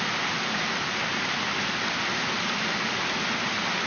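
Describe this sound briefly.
Steady rush of a flowing stream, an even hiss of running water with no breaks.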